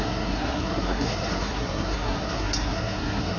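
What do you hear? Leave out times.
A mixed freight train passing behind a lash-up of BNSF diesel locomotives.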